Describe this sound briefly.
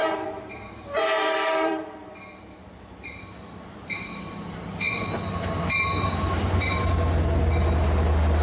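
LIRR DE30AC diesel-electric locomotive sounding its air horn in three blasts, long, short and long, as it approaches a level crossing, with a crossing bell ringing in the background.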